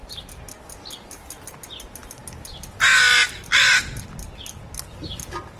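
A bird calling loudly twice in quick succession, about two and a half seconds in, each call about half a second long, over faint short high chirps repeating roughly twice a second.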